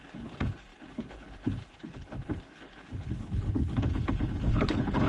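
Scattered clicks and light knocks of a carbon-fibre gear knob being turned by hand onto the threaded gear lever. A low rumble of rain on the car's roof grows in the second half.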